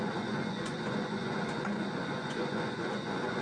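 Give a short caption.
Mash being stirred with a long paddle in a stainless steel brew kettle: light scattered knocks of the paddle against the kettle over a steady rushing noise.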